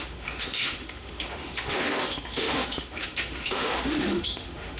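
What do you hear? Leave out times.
Cold bibim noodles slurped into the mouth in several long, loud draws, with chewing and light clicks of chopsticks on plates.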